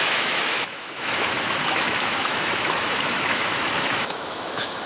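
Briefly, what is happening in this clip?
Bulil Falls, a 60 m waterfall, pouring onto rock with a steady, loud rush of water.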